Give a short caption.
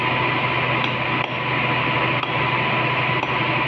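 Small hammer tapping a hollow punch to cut a gasket from high-temperature Klinger jointing sheet for a gate valve: about a dozen light, irregular taps. The taps are faint under a steady, loud hum and hiss.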